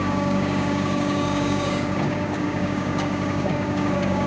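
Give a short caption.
JCB backhoe loader's diesel engine running steadily while the backhoe arm is worked, heard from inside the cab, with a steady whine over the engine note.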